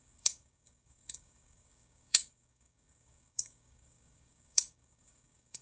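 RoseCraft Beaver Creek Barlow slip-joint pocket knife's D2 sheepsfoot blade being opened and closed repeatedly, its backspring snapping the blade through the half-stop and into the open and closed positions. Six sharp clicks about a second apart, every other one louder: the firm snap of a strong spring, about a 7 on the pull.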